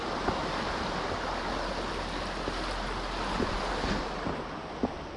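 Sea waves washing against a rocky shore: a steady rushing surf that swells a little and eases, with a few faint knocks.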